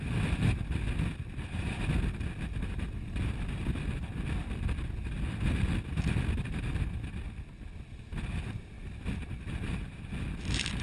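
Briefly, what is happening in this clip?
Strong wind of 35 to 45 knots buffeting the microphone over the rush and slosh of big waves along a sailing yacht's hull, the noise rising and falling in gusty surges.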